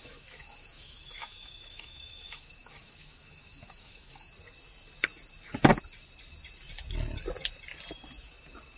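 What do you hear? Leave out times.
Steady high chirring of night insects, with the small clicks and knocks of someone eating a meal.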